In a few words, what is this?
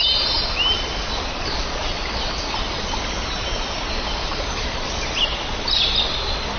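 bird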